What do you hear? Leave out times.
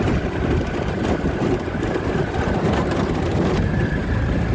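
A motor vehicle's engine running steadily as it drives along, heard from on board, with a faint whine that drifts up and down in pitch.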